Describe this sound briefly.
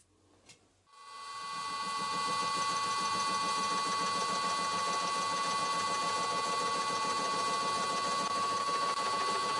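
Vintage lathe driving an 80 mm shell face mill with carbide inserts through a face-milling pass on a metal block.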